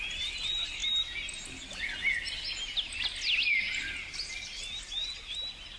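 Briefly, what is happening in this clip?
Several birds singing and chirping together in a busy outdoor chorus.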